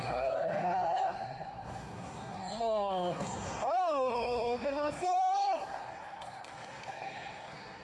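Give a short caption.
A basketball being dribbled on a hardwood gym floor during a pickup game, with repeated thuds echoing in a large hall.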